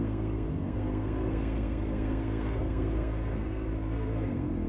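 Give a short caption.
Yamaha WR450F dirt bike's single-cylinder four-stroke engine running under way.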